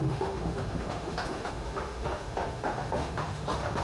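Footsteps going up stairs, a quick, even run of light steps, about three a second, over a faint low hum.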